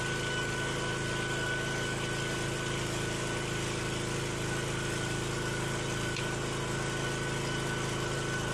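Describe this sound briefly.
Gas-engine pressure washer driving a sewer jetter.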